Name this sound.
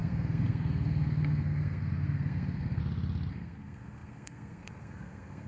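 van engine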